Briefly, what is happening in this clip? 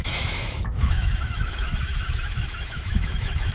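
A tinny's outboard motor running steadily at trawling speed, with a faint steady whine over a low rumble.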